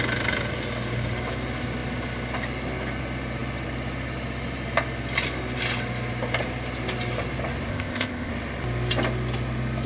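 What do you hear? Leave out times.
Diesel engines of a tractor and a JCB 3DX backhoe loader running steadily while the backhoe loads soil into a tractor trolley, with a few sharp knocks.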